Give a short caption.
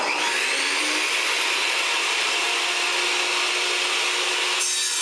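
Bosch portable table saw switched on and cutting a thick wooden board.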